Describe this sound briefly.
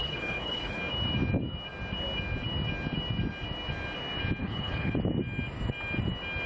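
Level crossing warning bells ringing in a steady repeating pattern, signalling an approaching train, over a heavy, uneven low rumble.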